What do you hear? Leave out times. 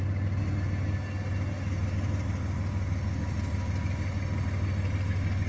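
Diesel switching locomotive's engine running with a deep, steady rumble that grows gradually louder as the locomotive draws near.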